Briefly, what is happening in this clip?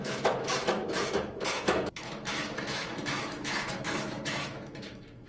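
Ratchet wrench with a half-inch socket clicking rapidly as it unthreads mounting nuts, in two long runs of fast clicks with sparser clicking between and after.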